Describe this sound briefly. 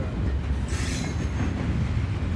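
Freight cars of a mixed freight train rolling past: a steady low rumble of wheels on rail with scattered clicks over the rail joints.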